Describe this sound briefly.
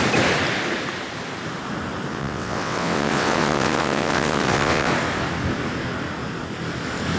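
Ocean surf: waves breaking and washing in.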